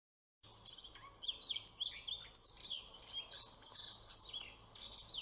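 Scaly-breasted munias calling: a busy chatter of short, high, thin chirps and whistled notes. It starts about half a second in and cuts off suddenly just before the end.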